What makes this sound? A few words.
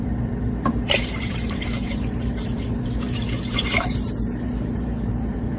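pouring water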